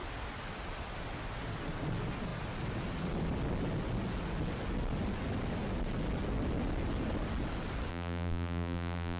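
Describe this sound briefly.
Heavy rain pouring down on the street and rooftops.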